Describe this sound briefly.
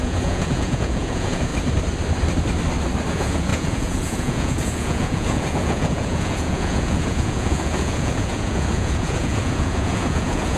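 Freight train's tank cars and covered hoppers rolling past at close range: a steady rumble of steel wheels running on the rails.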